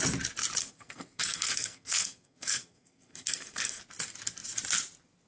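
Small hard plastic toy pieces being handled and fitted together: a few short rustling and clicking bursts, with a longer run of handling noise in the second half.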